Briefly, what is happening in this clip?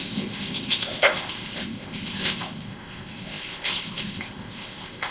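Scattered light clicks and rustles, like handling noise at a lectern, over a faint steady low hum.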